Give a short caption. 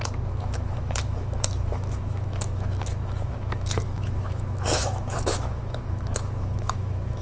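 Close-miked chewing of big mouthfuls of rice and curry, with many irregular wet mouth clicks, over a steady low hum.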